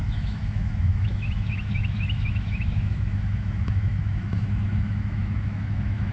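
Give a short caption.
A steady low engine hum with birds chirping in short quick runs.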